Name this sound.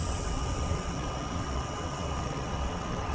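subway train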